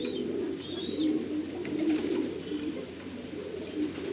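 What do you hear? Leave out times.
Many domestic fancy pigeons cooing at once in a loft, a dense, continuous chorus of overlapping low coos.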